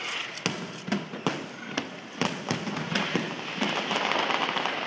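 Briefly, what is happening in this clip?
Aerial fireworks display: a rapid, continuous series of shell bursts going off, sharp bangs over dense crackling, with a few falling whistles.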